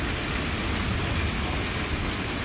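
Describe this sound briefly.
Rain pouring down steadily during a thunderstorm, an even unbroken hiss.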